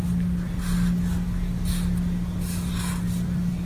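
A felt-tip marker scratching across notepad paper in several short strokes while writing. All of it sits over a loud, steady low hum.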